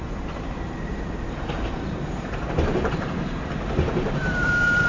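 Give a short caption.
Light-rail trams.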